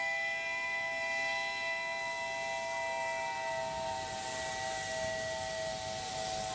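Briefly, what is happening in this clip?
Steam locomotive's chime whistle sounding one long, steady blast, several tones at once.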